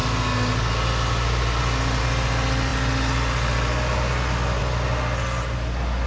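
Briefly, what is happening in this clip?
Excavator's diesel engine running steadily.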